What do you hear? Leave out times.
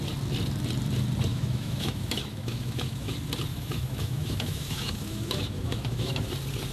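Instant noodles being stir-fried in butter in a large aluminium wok: a steady sizzle.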